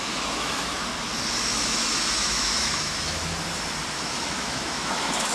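Steady street traffic noise, with vehicles running at a constant level.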